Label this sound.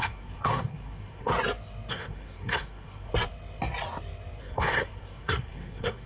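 spoon and bowl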